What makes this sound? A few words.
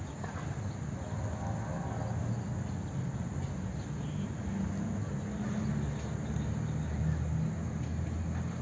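siren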